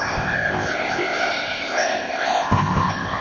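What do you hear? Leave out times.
Basketball being dribbled on a hardwood gym floor, with voices of players and spectators calling out throughout.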